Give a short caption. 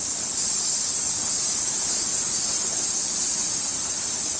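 Summer cicada chorus: a loud, steady, high-pitched shrill that holds without a break.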